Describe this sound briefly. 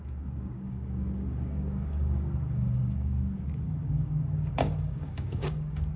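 Unpacking a cardboard box: cut plastic packing straps pulled away and cardboard flaps opened, with scattered sharp clicks and knocks over a steady low rumble.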